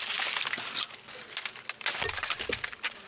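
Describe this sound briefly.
Dry sticks cracking and snapping in a quick series of sharp crackles, with the crunch of dry leaves and twigs underfoot.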